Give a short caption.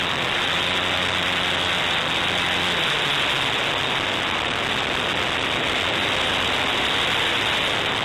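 Four-stroke OS FS-120 Surpass III glow engine of a radio-controlled model aircraft, running in flight and heard through a wing-mounted onboard camera with heavy wind rush.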